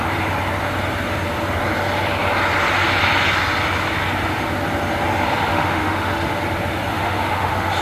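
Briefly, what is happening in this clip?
Airbus EC130B4 helicopter's turboshaft engine and rotors running while it sits on the ground.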